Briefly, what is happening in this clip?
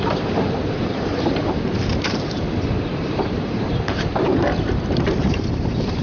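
Wind buffeting the microphone high up a sailboat's mast.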